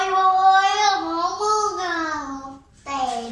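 A boy singing unaccompanied, holding long notes in one extended phrase, then pausing briefly and starting a second phrase near the end.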